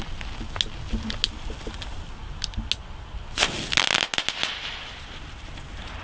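Small crackling-ball fireworks (Nico Firebolts) going off on the ground: a few scattered sharp pops, then a dense burst of crackling about three and a half seconds in that stops within a second.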